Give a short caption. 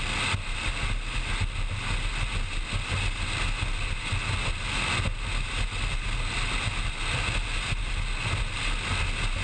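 Offshore performance powerboat running at speed: a steady low engine drone under a constant rush of wind and water noise on a deck-mounted microphone, with no change in throttle.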